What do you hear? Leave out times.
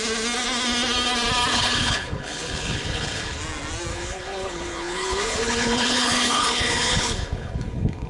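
Radio-controlled catamaran race boat with an RCMK gas engine, a high buzzing whine that rises and falls in pitch again and again as the boat runs back and forth across the water.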